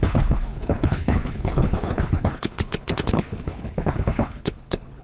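Paintball markers firing in rapid strings of sharp pops, with a tight run of about seven snaps around the middle and a few single snaps near the end.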